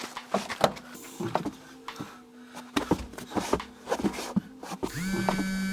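Things being rummaged through in a car boot: repeated knocks, clicks and rustles. About four and a half seconds in, a steady buzzing tone starts and holds for about a second and a half.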